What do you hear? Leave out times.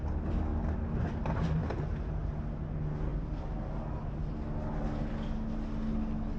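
City street traffic.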